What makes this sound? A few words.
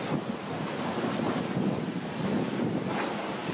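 wind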